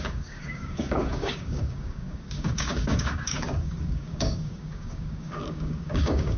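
Scattered light clicks, taps and rubbing as a 5-inch round convex cage mirror and its clamp mount are handled and pivoted on a Jeep's roll-cage bar, over a low steady hum.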